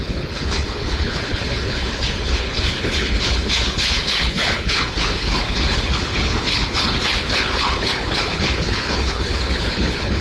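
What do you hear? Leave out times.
Freight train wagons, covered hoppers and open cars, rolling past close by: a steady rumble of steel wheels on rail with recurring bursts of clickety-clack as the wheelsets pass over the rails.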